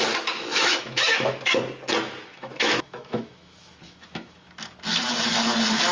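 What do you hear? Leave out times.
Cordless DeWalt drill driving screws through sheet-metal strips into the door frame.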